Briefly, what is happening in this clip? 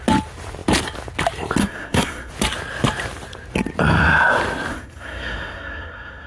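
Glass jar knocking on and breaking through thin pond ice: a run of sharp cracks and clinks from ice pieces.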